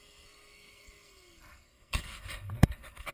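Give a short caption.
Handheld rotary tool motor running steadily with a high hum.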